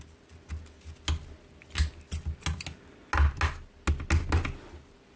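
Scattered metallic clicks and knocks as a rotary hammer's hammer pipe and piston assembly is handled with circlip pliers after its C-clip is refitted, with a louder run of knocks about three seconds in.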